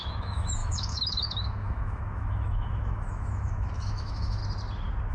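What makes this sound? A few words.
songbird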